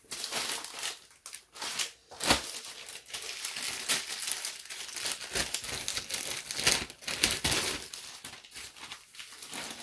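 Clear plastic zip-top bags crinkling and rustling as they are handled, in irregular rustles with a sharp click about two seconds in.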